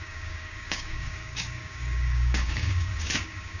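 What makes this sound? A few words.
welding arc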